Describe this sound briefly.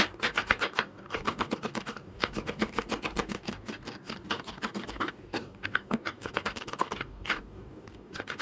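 Kitchen knife slicing a green sweet pepper into thin strips on a plastic cutting board: quick, even runs of knife taps against the board, broken by short pauses.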